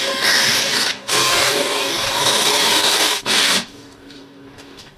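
Power wire wheel brush scouring rust off a steel frame part, a harsh steady grinding hiss that breaks off briefly twice and stops a little under four seconds in.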